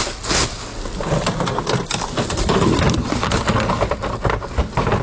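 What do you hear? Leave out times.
Plastic shopping bags rustling and crinkling as they are handled and packed in, with irregular knocks of the goods inside being shifted.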